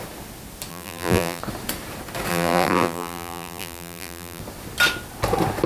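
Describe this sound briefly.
A taped cardboard parcel being handled and shifted across a worktop: several short scrapes and rustles of cardboard.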